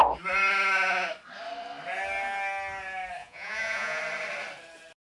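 Two quick clicks, then three long, wavering pitched calls of about a second to a second and a half each, with short gaps between them.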